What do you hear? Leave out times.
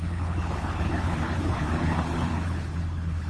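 Lifted Jeep Cherokee XJ's engine running steadily as it crawls up a steep rock step.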